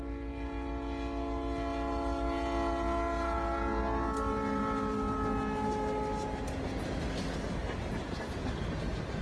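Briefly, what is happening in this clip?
Diesel freight locomotive passing close by, sounding its horn chord for the grade crossing over a low engine rumble.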